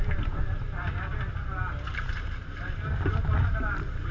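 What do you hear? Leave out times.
Steady low rumble of a fishing boat's engine, with wind on the microphone.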